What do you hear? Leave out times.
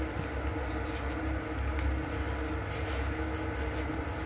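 Light scraping and clicking of handling over a steady low hum.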